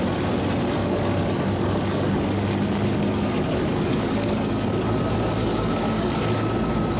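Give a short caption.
Armoured vehicle driving at steady speed: a loud, unbroken mix of engine running and running-gear rumble.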